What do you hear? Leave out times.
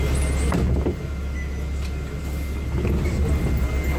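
Inside a NovaBus LFS city bus: a steady low rumble from the bus running at low speed, with a thin steady high whine.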